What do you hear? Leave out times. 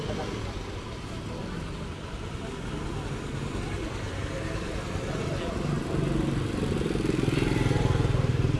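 Busy market-street ambience: scattered voices of people and small motorbike engines.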